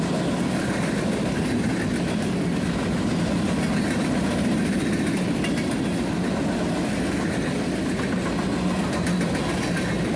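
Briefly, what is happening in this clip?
Freight cars of a BNSF mixed freight train rolling past at speed: the steady, loud noise of steel wheels running on the rails.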